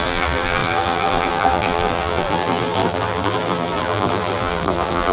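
Hot herbal decoction poured in a steady stream from a steel pan through a plastic tea strainer into a plastic jug, a continuous splashing with many small clicks.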